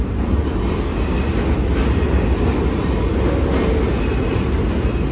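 R160B New York City subway train pulling out of the station past the platform: a heavy, steady rumble of steel wheels on rail with a few sharp clacks from rail joints.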